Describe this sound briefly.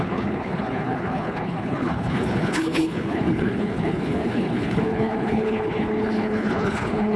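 Gomaco-built replica heritage electric streetcar running along its track, with a few clicks from the rails and a short horn toot.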